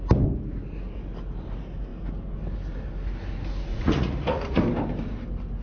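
Metal knocks and thumps of a person climbing into a container well car and handling gear against its steel, with one sharp knock about a third of a second in. Around four seconds in come more knocks and an out-of-breath grunt from the exertion.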